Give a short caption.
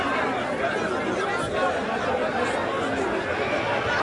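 Many people talking at once: a steady crowd chatter of overlapping voices, with no single voice standing out.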